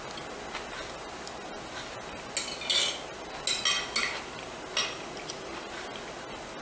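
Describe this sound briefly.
Metal knife and fork clinking against a ceramic plate while eating.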